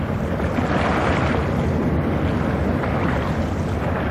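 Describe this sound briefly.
Wind buffeting the microphone: a steady low rumble and rush.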